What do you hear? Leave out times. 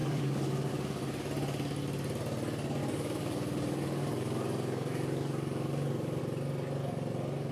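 An engine running steadily at idle, with a low, even hum.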